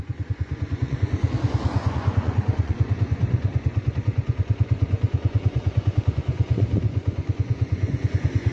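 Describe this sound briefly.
A motor vehicle's engine running steadily with a fast, even low pulse.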